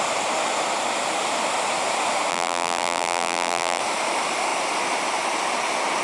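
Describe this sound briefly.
Water pouring over a small waterfall's rock ledges and running on through the rocky stream below: a steady, even rush.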